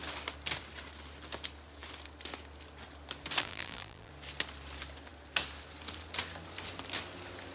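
Machete blows cutting through undergrowth and brush: a string of sharp, irregular cracks and snaps, roughly one to three a second.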